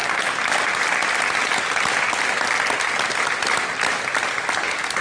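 Audience applauding: a dense patter of many hands clapping at an even level.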